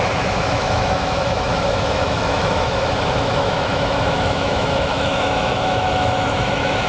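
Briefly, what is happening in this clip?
Gleaner S96 combine running steadily under load while harvesting soybeans: a constant machine drone with a few steady tones over an even rushing noise.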